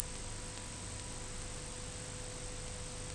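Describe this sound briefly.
Broadcast line-up test tones played over colour bars.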